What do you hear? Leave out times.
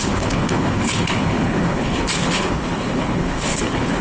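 Kitchen knife shaving thin slivers off a raw bamboo shoot held in the hand.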